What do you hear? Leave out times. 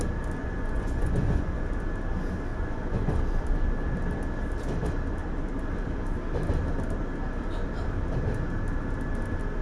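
JR Central 117 series electric train running at speed, heard from the cab: a steady rumble of wheels on rail with a thin steady high whine and an occasional sharp click from a rail joint.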